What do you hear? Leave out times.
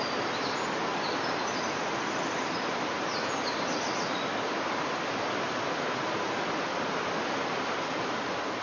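Steady rush of a mountain stream cascading over rocks.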